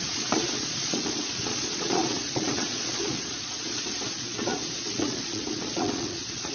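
A wooden spatula stirring and scraping grated cauliflower and spices around a hot pan, with a few short scrapes and taps against the pan, over a steady frying sizzle.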